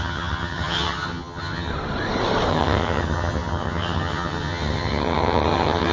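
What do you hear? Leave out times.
Tamiya TL-01 electric radio-controlled car driving off across icy, slushy pavement: a steady hiss of motor and tyres, with a low rumble underneath for much of it.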